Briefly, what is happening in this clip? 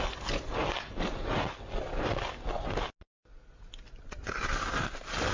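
Frost-covered, fluffy ice being bitten and chewed: a dense run of crunching and crackling.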